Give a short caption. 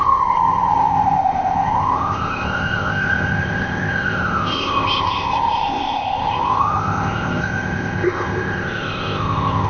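Police car siren on a Ford Focus Estate response car sounding a slow wail.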